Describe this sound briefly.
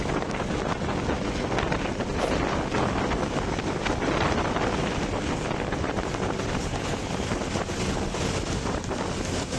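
Wind buffeting the microphone over the steady rumble of passing road traffic.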